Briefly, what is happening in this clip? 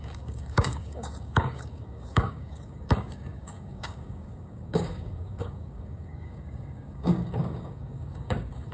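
Basketball bouncing on concrete.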